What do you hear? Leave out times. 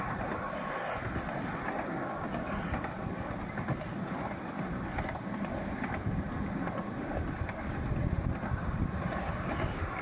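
Ride-on miniature train running along its track, heard from a passenger car.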